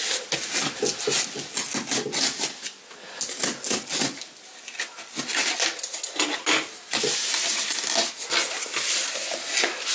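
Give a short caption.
Scissors blade dragged along the taped seams of a cardboard box, slicing through the packing tape in a long series of short scrapes and clicks with pauses between.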